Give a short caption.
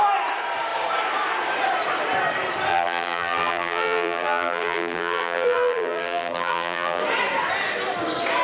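Basketball dribbled on a hardwood gym floor, repeated thumps, over a steady din of many spectators' voices echoing in a large gymnasium.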